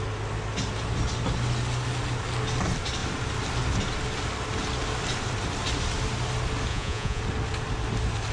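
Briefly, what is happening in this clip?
Jeep Cherokee driving slowly on a woods trail, its engine running in a low, steady drone while towing a log arch loaded with a heavy oak log, with a few knocks and rattles from the rig.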